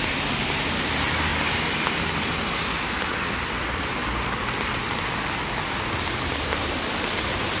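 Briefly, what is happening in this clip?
Traffic on a rain-soaked street: cars, a truck and a bus pass one after another with tyres hissing on the wet road, over a steady hiss of rain.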